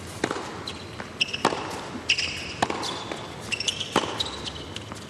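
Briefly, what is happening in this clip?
Tennis rally on an indoor hard court.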